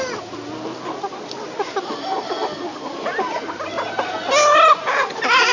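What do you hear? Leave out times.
A large flock of chickens clucking and calling.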